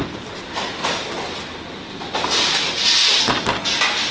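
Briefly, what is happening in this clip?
Metal baking trays clattering and sliding on a steel work bench.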